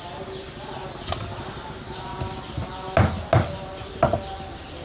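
A meat cleaver chopping through whole fish on a wooden chopping block: a light tap, then three heavy chops in quick succession about three seconds in.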